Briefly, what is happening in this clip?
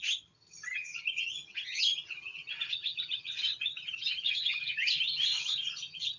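Mixed small songbirds in an aviary chirping and twittering together in a dense chorus of rapid high calls.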